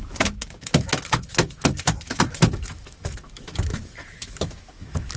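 Rapid, irregular knocks and slaps of a lively, freshly landed conger eel thrashing on the deck of a small boat, densest in the first few seconds and thinning out after.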